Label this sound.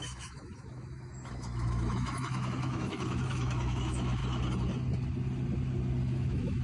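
diesel engine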